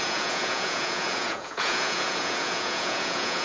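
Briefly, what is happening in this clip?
Electric drain-cleaning machine running its cable through a grease-clogged kitchen sink drain.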